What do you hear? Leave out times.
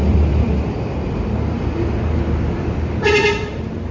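Road traffic running steadily.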